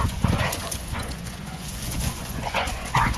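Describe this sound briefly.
Standard poodles digging in loose dirt with their forepaws.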